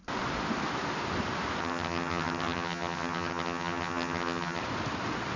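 Rocky mountain creek rushing steadily over stones, starting abruptly a moment in.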